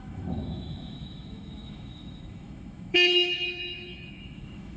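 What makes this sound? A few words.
motorcycle horn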